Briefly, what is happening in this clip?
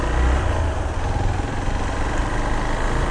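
Motorcycle engine running at low revs as the bike rolls slowly along the road, heard from the rider's seat.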